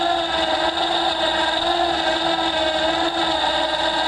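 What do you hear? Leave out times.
Can-Am Outlander ATV engine running steadily at idle, its pitch wavering slightly.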